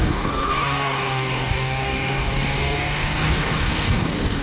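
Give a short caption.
Two-stroke racing kart engine at high revs, its pitch falling sharply under braking into corners and climbing again as the throttle opens, several times over.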